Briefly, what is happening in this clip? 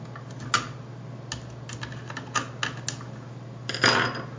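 Scattered small clicks and taps of hands undoing a screw and handling the metal drive bracket inside an opened mini PC case.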